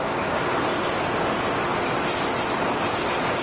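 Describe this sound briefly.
A 23,000-cans-per-hour canning line running: a loud, steady mechanical din with a dense, unbroken clatter of cans and machinery.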